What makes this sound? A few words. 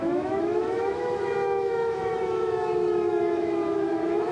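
siren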